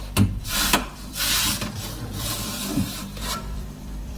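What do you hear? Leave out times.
Handling of a small under-counter refrigerator's door and plastic shelves: light clicks and rubbing.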